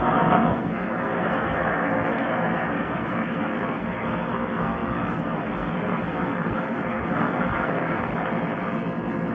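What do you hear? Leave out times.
Paramotor trike engine and propeller running steadily at power while climbing, heard through a Bluetooth headset microphone as a steady hum with a narrow, telephone-like tone.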